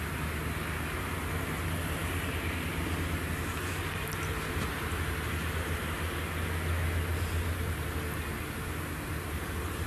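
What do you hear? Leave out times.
Claas Jaguar 970 self-propelled forage harvester chopping silage maize and blowing it into a trailer pulled alongside by a tractor.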